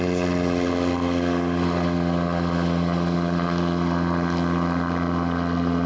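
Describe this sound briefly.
Engine and propeller of an LN-3 Seagull amphibian ultralight running with a steady drone as the plane skims across the water on its hull.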